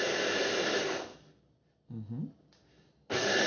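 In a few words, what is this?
hand blender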